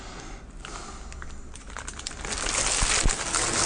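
Clear plastic wrapping crinkling as a large LED ring light in its bag is handled and laid down, quiet at first and then crackling more from about halfway, with a short knock near the end as it is set down.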